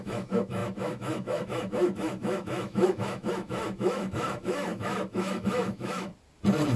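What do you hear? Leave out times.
Japanese backsaw crosscutting a small hardwood block held in a vise, with rapid, even saw strokes.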